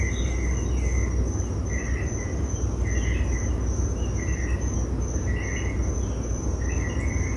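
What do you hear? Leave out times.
Night insects: a steady high-pitched trill.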